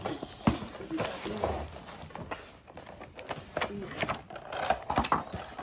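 Irregular clicks, knocks and rustling of a Lego set's box and packaging being handled, with a sharp knock at the start and another about half a second in.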